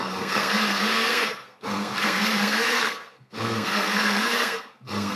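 Personal bottle blender's motor running in four bursts of about a second and a half each, stopping briefly between them as the bottle is pressed down and let up. The jar is overfilled with fruit, which is hard to bring down to the blade, so not everything blends.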